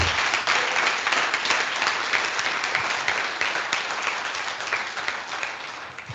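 An audience applauding, a dense patter of many hands clapping that slowly fades and dies out near the end.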